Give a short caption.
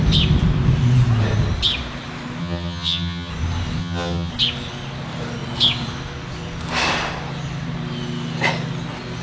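Road traffic.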